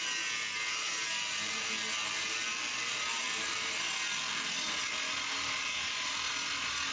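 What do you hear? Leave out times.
Angle grinder's abrasive disc cutting into 3 mm steel plate: a steady, loud, harsh whine of the disc biting the metal.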